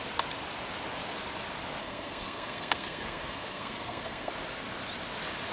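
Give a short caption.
Steady outdoor background hiss with a few short, high chirps.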